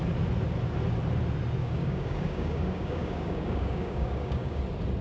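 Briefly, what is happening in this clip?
Automatic car wash heard from inside the car: a steady low rumble of the wash machinery with water and foam washing over the windshield and roof.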